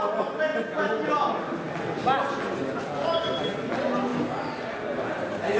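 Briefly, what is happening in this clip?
Several people talking and calling out in a large sports hall, the voices overlapping and indistinct.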